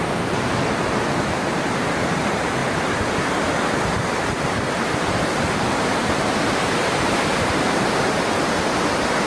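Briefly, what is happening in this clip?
Ocean surf washing onto the beach, a steady rush of noise with no single wave standing out.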